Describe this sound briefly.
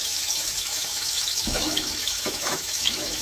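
Floured bacaladillas (blue whiting) frying in hot oil in a pan: a steady sizzle.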